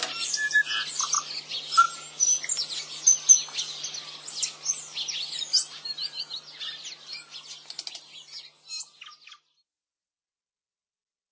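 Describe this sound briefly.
Many birds chirping densely and continuously, with a faint steady low hum underneath.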